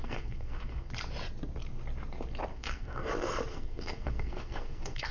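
Close-miked chewing and crunching of food in the mouth, a run of small crackles and clicks with a louder stretch about three seconds in and a sharp click near the end.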